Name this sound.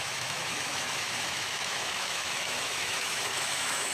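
model train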